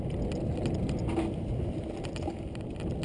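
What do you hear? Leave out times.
Mountain bike rolling fast down a dirt singletrack: tyres rumbling over the dirt, with rattles and knocks from bumps.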